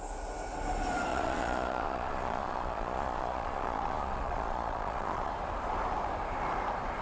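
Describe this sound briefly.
Intermodal container freight train passing at speed close by.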